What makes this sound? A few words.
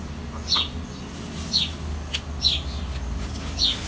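bird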